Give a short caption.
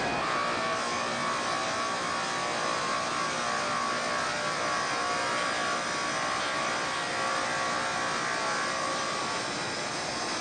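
Board sanding and edging line running: electric motors, sanding heads and roller conveyors make a loud, steady mechanical noise with several steady whining tones over it.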